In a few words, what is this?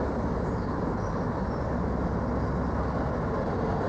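delivery van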